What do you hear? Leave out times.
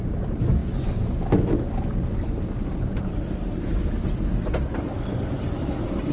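Boat motor running steadily at low speed, a continuous low rumble, with wind on the microphone. A few light clicks and knocks are heard over it.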